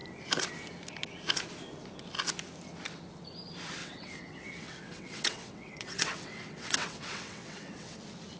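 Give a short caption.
Swiss Army knife blade whittling a wooden stick, each stroke taking off a shaving with a short, sharp slicing scrape.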